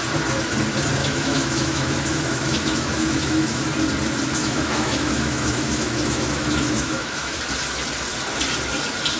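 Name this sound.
water tap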